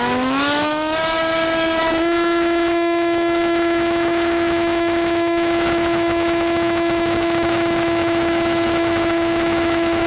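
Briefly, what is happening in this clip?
Electric motor and propeller of a model plane running under power.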